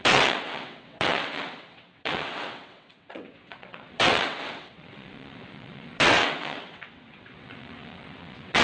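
Six handgun shots at uneven intervals in an indoor firing range. Each is a sharp crack with an echoing tail off the range walls. A few light clicks come just before three and a half seconds in.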